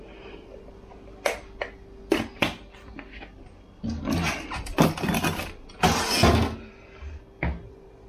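Kitchen handling noises: a few sharp clicks as seasoning shaker bottles are handled and capped, then two longer stretches of clattering and knocking as a wooden kitchen cupboard is opened and the containers are put in it. A faint steady hum runs under it all.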